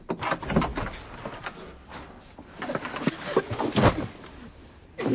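A door being opened, with a run of irregular clicks, knocks and rustling.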